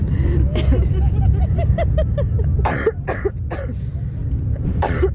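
A woman laughs in short bursts, then coughs three times, sharply, over the steady low rumble of a moving train carriage.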